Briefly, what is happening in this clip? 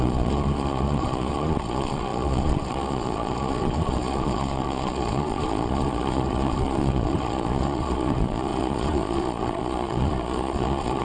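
Mountain bike rolling along a paved trail, picked up by a handlebar-mounted GoPro Hero 2: a loud, steady, muffled rumble of wind and tyre and frame vibration.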